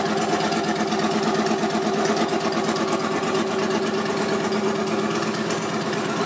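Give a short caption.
2005 Suzuki Boulevard C90's V-twin engine idling steadily through aftermarket exhaust pipes.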